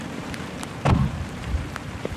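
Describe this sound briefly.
Starmine fireworks display.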